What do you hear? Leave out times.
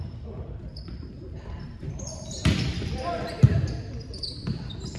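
Volleyball play in a large gymnasium: scattered sharp thuds of the ball being hit and bouncing on the hardwood floor, with short high sneaker squeaks.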